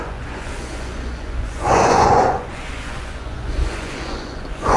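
A man's hard exhalations from the effort of reverse and side lunges: two short breaths about three seconds apart.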